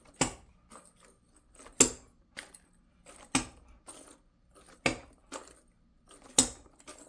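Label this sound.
dog ball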